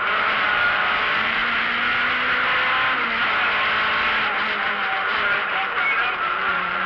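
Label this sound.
car engine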